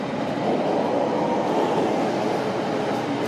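Steady rumble of a CTA 'L' train running through the station, swelling a little about half a second in.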